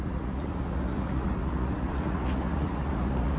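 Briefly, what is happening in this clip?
BMW 745Li's 4.4-litre V8 idling steadily at its dual exhaust pipes: an even, low exhaust note.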